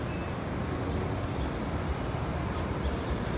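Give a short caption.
City street ambience: a steady rumble of traffic with a few short, high chirps.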